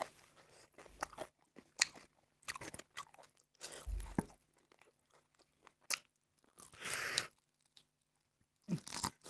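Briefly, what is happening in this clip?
Close-up mouth sounds of someone eating rice and curried chicken by hand: irregular wet chewing, smacking and crunching, in short spells separated by brief pauses.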